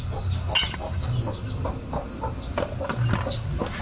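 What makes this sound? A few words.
bird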